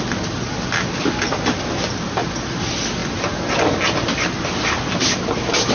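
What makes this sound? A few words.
taps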